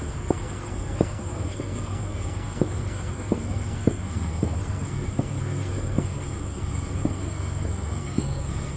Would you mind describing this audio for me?
Soundscapes > Urban
AMBSea-Summer Dock at Mo's Landing on Little Lagoon Distant Fireworks, Crickets, Boats 10PM QCF Gulf Shores Alabama
The boat dock at Moe's Landing, 10PM on July 3rd, fireworks and watercraft in the distance. Crickets, frogs, distant passing traffic.